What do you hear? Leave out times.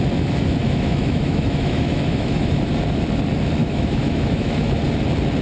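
Mosquito NRG powered hang-glider harness motor and propeller running steadily in flight.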